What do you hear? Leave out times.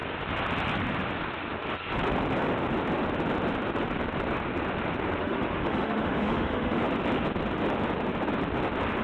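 Wind rushing over the microphone of a camera carried on a moving motorcycle, with the motorcycle's engine running underneath. The sound is steady and heavy.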